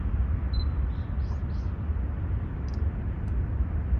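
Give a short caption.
Low, steady outdoor rumble, like wind on the microphone, with a few short high chirps.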